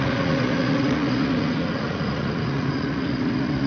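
A steady low engine hum. Its lowest drone drops away about two seconds in while a slightly higher drone carries on.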